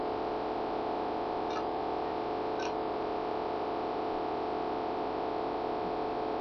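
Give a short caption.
Steady electrical hum, several held tones over a low hiss.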